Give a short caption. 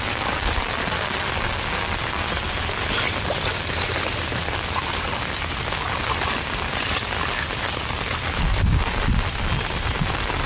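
Steady rain falling, an even hiss of rain on the surroundings.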